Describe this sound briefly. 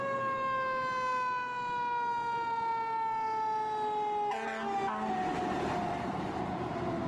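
Fire engine siren wailing loudly.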